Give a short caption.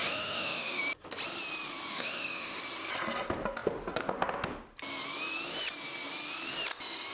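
Cordless drill spinning a stepped bit through a Kreg pocket-hole jig into 3/4-inch plywood to bore pocket holes.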